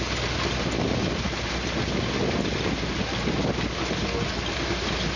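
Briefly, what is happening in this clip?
Threshing machine running steadily: a continuous low mechanical drone under the rushing of threshed straw being blown out of its pipe.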